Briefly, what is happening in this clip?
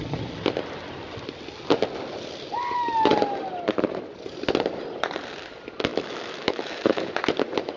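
Fireworks display: aerial shells bursting in a continuous run of bangs and crackling.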